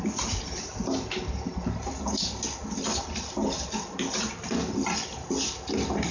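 Small onions (shallots) sizzling in oil in a kadai, with a spatula scraping and knocking against the pan in irregular strokes about once a second as they are stirred.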